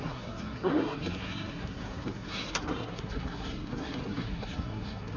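Water washing along the hull of a kayak as it moves through the water, with wind on the microphone. There is a brief louder sound about half a second in.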